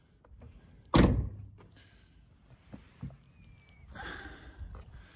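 A Porsche 911 (996) cabriolet door being shut: one solid thunk about one and a half seconds in, followed by fainter rustling.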